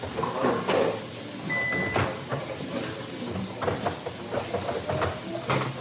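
Refrigerator door being opened and things moved about inside, with scattered knocks and clunks and one short beep about one and a half seconds in.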